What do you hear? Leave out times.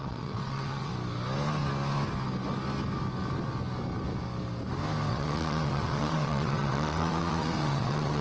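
Two Hero Splendor Plus motorcycles' small single-cylinder four-stroke engines revving hard under load while pulling against a Kubota compact tractor by rope, the engine pitch repeatedly rising and falling.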